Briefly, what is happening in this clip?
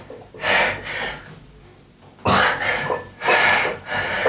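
A man's heavy, forceful breathing under strain.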